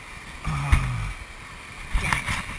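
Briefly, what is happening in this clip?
Steady rush of a small waterfall spilling into a pond, with a few sharp clicks and knocks from a fly rod and line being handled close by.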